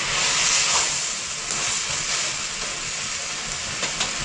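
Food sizzling as it fries in a pan: a steady hiss with a few faint ticks.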